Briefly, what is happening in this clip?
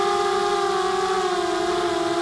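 Small drone's electric motors and propellers whining steadily.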